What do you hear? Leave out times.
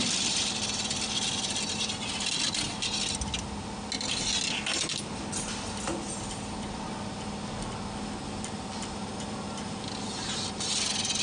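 CNC 3D wire bending machine running, a steady hum under stretches of higher whirring as it feeds and bends the wire. A few sharp metallic clacks come through.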